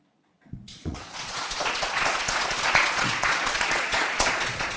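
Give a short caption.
A brief hush.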